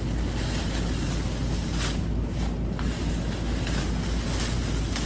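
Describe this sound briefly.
Leafy storm-downed branches crackling and rustling as they are gathered up by hand, in short irregular strokes. A steady low rumble runs underneath.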